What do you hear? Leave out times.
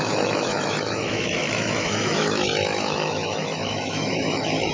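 Several dirt-oval racing karts with four-stroke single-cylinder clone engines running hard at once. Their overlapping engine notes are loud and continuous, and the pitches shift slightly as the karts pass.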